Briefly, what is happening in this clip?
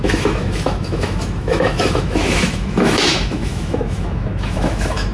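Handling noise of a wooden gift box and the small items being packed into it: scattered knocks, clicks and light rustles.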